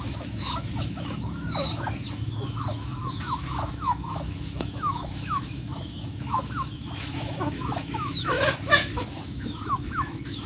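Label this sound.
puppy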